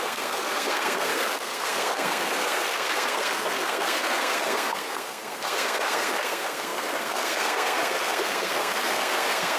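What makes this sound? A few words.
rushing noise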